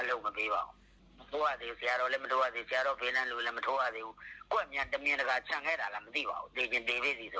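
Speech only: a man talking in Burmese, in steady phrases with a couple of brief pauses.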